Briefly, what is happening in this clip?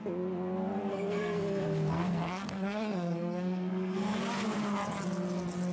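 Engines of autocross racing cars running hard on a dirt track.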